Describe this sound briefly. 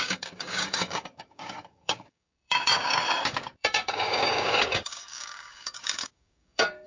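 Cast-iron stove parts being scraped and rubbed in short bursts, with sharp metal clicks and knocks as pieces are handled.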